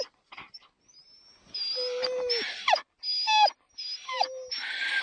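Alaskan husky sled dogs in harness whining and yelping, a run of about five short, high cries with falling pitch starting about two seconds in: the eager noise of a team held at a stop and wanting to go.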